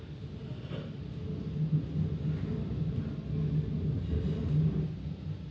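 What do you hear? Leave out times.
Low, steady rumble of a TCDD E32000 (Marmaray) electric commuter train, heard from inside the passenger car as it runs.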